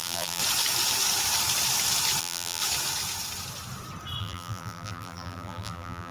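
Shallow water running and trickling over stones, a steady rush that drops away about four seconds in. After that a quieter outdoor background remains, with a few light clicks and one short high chirp.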